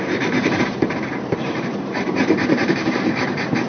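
Graphite pencil scratching on drawing paper in rapid, repeated shading strokes, laying down dark tone on the bottle's screw threads.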